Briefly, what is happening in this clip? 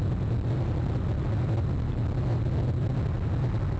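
Steady low rumble with a fainter hiss above it, from rain on an outdoor nest camera's microphone.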